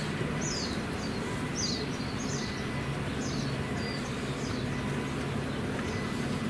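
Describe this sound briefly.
Outdoor ambience: a steady low background rumble.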